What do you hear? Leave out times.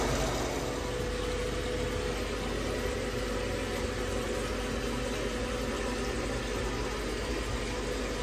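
Bathroom sink tap running in a steady stream, with two short knocks.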